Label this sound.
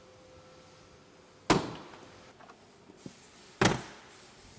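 mallet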